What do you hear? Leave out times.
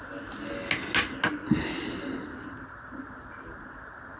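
A few sharp clicks and light knocks of drawing pens being handled and set down on a wooden table.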